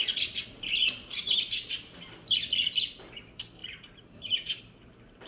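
Birds chirping in short, loud, scratchy bursts, about one every second.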